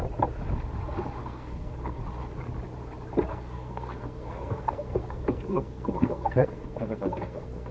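Small fishing boat's engine idling with a steady low hum, under faint voices and a few small knocks on board.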